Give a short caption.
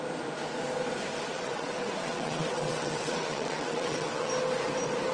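Running noise inside a moving EN57 electric multiple unit: a steady rumble of wheels on the rails, with a constant whine running through it.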